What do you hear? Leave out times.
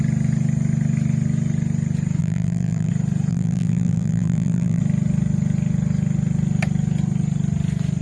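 Steady low machine hum, made of several steady tones, running unbroken throughout.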